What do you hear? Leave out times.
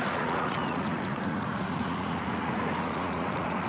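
A vehicle passing by.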